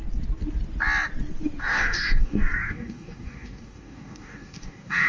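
Crow cawing: three harsh caws in quick succession starting a second or so in, and one more near the end. Under them is a low rumble on the microphone, with a sharp knock near the middle.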